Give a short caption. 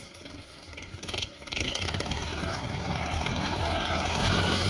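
Belarus 510 tractor's diesel engine working as the tractor pushes earth with a front blade.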